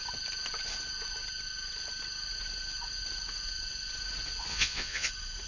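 Steady high-pitched drone of jungle insects, several constant tones held without a break. A couple of sharp snaps or knocks come about four and a half seconds in.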